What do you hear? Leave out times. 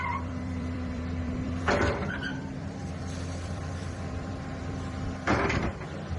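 LiuGong 925D excavator's diesel engine running steadily under hydraulic load with a whining pump tone, as the boom, arm and bucket move.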